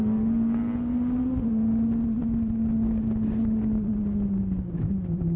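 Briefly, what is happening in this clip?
Audi TT-R DTM race car's engine at speed, heard through a camera mounted on the car's bodywork.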